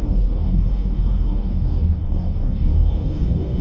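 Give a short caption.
Cummins ISM diesel engine and Voith four-speed automatic drivetrain of a 2000 Gillig Phantom transit bus, heard from inside the cabin while under way.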